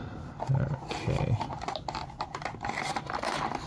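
Taped end flap of a small cardboard box being pried open with a thin tool: cardboard and tape crinkling and tearing, with a run of short sharp crackles, the loudest about three and a half seconds in.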